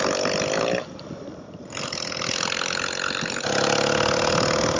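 Yamaha XS650 chopper's air-cooled parallel-twin engine under way, revs climbing, then falling off about a second in as the throttle closes for a gear change. It pulls again, louder, about three and a half seconds in.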